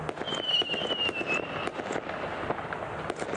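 Fireworks going off: a fast, irregular string of sharp cracks and bangs, with a high thin whistle that falls slightly in pitch from about a half to one and a half seconds in.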